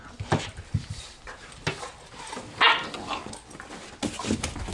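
Two German shorthaired pointers, an adult and a puppy, play-fighting on a cushioned dog bed: scuffling and rustling of bedding throughout, with a short bark about three seconds in.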